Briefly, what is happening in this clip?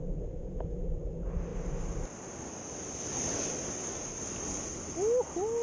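Underwater sound of the sea among rocks: a low rumble with scattered faint clicks.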